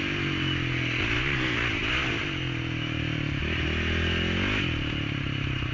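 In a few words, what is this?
dirt bike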